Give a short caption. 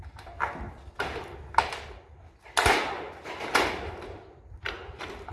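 Hammer striking a steel roofing sheet, about ten irregular metallic knocks with a short ring after each.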